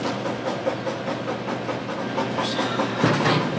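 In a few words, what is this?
pouring liquid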